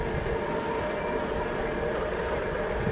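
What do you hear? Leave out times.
Steady riding noise from a moving bike.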